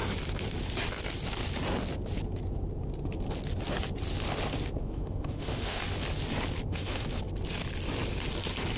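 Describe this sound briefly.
Hands handling a parcel wrapped in clear plastic stretch film and bubble wrap: faint crinkling of the plastic that comes and goes, with short pauses between handlings.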